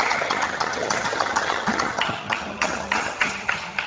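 A small crowd of spectators applauding, dense at first, then thinning to single sharp claps.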